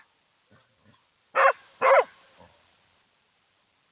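A dog barking twice in quick succession, two short, sharp barks about half a second apart midway through.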